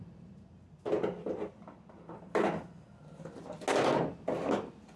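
Kitchen containers and cookware being picked up and set down on a shelf: a series of about five short knocks and clatters, the loudest about three and a half seconds in.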